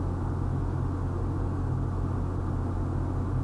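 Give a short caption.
Steady low idling engine rumble with an even hum, heard inside a car's cabin.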